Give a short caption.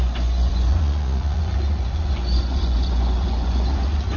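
Tata Hitachi EX130 hydraulic excavator's diesel engine running steadily as the machine digs and swings.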